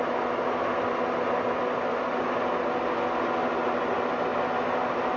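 VDF-Wohlenberg E 800 V heavy-duty lathe running with its chuck turning and no cut being made: a steady whine of several tones from the headstock gearing over a low mechanical hum.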